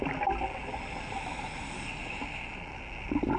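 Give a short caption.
Scuba regulator breathing underwater.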